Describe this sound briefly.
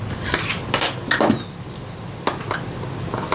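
Light irregular clicks and taps of small metal camera parts and a hand tool as the top shroud of a Kodak Retina IIIc is worked loose and lifted off.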